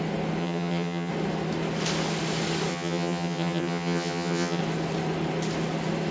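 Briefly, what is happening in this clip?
Steady hum of an air scrubber's fan running throughout.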